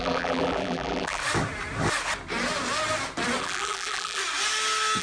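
Small electric RC speedboat motor whining as it drives hard through bathtub water, its pitch rising and falling with throttle over the churning and splashing of the water. The motor drops out briefly a few times, at about a second and a half, two seconds and three seconds in.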